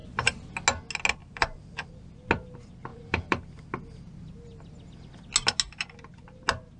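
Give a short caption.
Irregular metallic clicks and taps of hand tools and fittings being handled while a part and hoses are fitted to a Caterpillar truck engine's air compressor, over a faint steady hum.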